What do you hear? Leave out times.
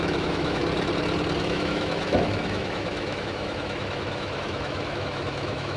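Scania R tipper truck's diesel engine idling steadily while the raised tipper body is lowered.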